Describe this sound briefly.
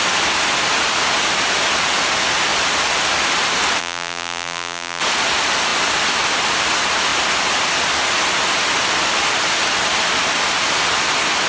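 Steady rain: an even hiss with no separate drops, thunder or changes.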